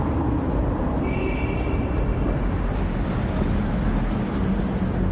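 Steady street traffic noise with vehicle engines running, with a brief thin high whine starting about a second in and lasting over a second.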